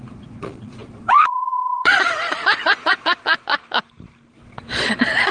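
A short rising yell cut off by a steady beep tone lasting about half a second, then bursts of rapid, rhythmic laughter. The laughter stops for a moment near the middle, then starts again.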